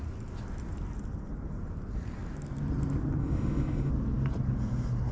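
Steady low outdoor rumble, joined about two and a half seconds in by a low motor-like hum, with one sharp click just after the start and a few faint ticks near the end.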